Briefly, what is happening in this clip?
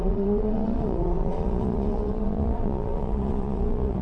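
McLaren 720S twin-turbo V8 accelerating hard from low speed, heard from inside the cabin.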